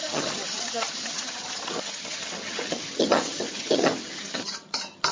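Shredded cabbage sizzling loudly in a hot oiled wok as it is stir-fried, with the metal ladle and wok clanking now and then. Near the end the sizzle dies down, leaving a run of sharp ladle-on-wok clanks.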